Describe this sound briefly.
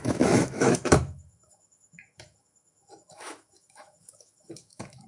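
Box cutter slitting the packing tape along a cardboard carton's seam, with scraping and rustling of the box being handled.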